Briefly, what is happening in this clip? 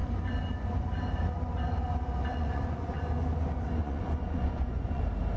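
Diesel freight locomotives passing close by, with loud, steady engine and wheel-on-rail noise.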